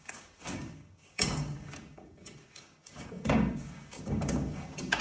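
Irregular metal clanks and scrapes as the front coil spring of a Chevy C10 is worked loose from its lower control arm and pocket. The loudest clank, near the end, rings briefly.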